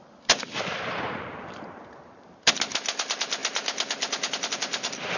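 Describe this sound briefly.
AK-pattern pistol firing rapidly. A quick string of about half a dozen shots comes first.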